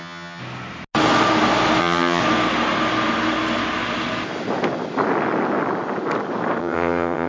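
Outdoor ambience in three edited pieces: a steady machine hum, broken by a sudden cut about half a second in; a louder steady mechanical hum with a constant tone, like a vehicle engine running; then, from about halfway, gusty wind buffeting the microphone.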